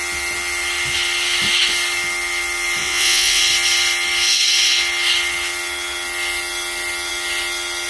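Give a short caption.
Small airbrush compressor running with a steady electric hum, under the hiss of air and paint spraying from a gravity-feed airbrush.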